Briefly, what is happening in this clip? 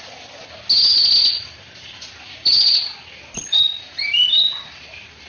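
A caged konin ('kolibri ninja') sunbird singing loudly: high-pitched chirps and short whistled notes in quick runs, broken by brief pauses.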